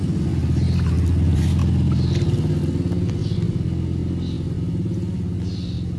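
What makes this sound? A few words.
vehicle engine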